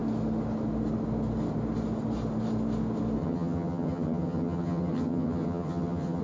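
Paintbrush stroking paint onto a canvas board: soft, irregular scratchy brushing, over a steady low hum.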